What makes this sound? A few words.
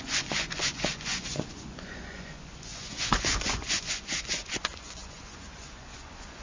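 rag rubbing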